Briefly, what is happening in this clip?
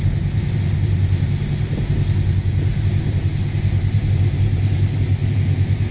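Ferry's engines running with a steady low drone, mixed with some wind noise.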